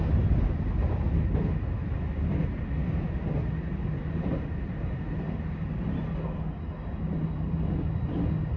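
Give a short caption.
JR East E721 series electric train running at speed, heard from on board.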